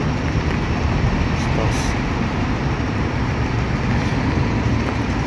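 Steady low rumble of nearby road traffic.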